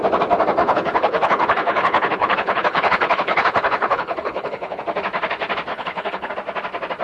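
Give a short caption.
Three-cylinder Bulleid Pacific steam locomotive, Rebuilt Battle of Britain class, running past at close range with its coaches. The passing train is loud and dense.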